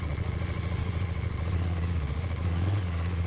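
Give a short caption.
KTM 1290 Super Duke GT's V-twin engine idling steadily in neutral at a raised cold-start idle just under 2,000 rpm.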